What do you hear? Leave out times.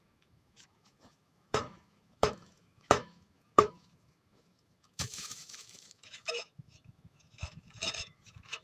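Wooden stakes being pounded into dry ground with a heavy wooden club.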